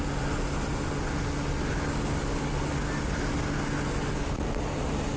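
TVS Raider 125's single-cylinder engine held at full throttle near top speed, a steady drone under heavy wind rush on the microphone.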